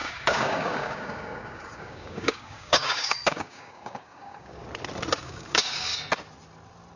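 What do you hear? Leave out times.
Skateboard wheels rolling, with several sharp clacks at irregular intervals from the board popping, hitting and landing.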